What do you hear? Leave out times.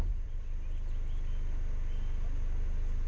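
A car engine idling with a steady low rumble, heard from inside the stopped car.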